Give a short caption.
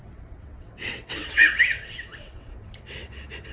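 A person laughing off-mic.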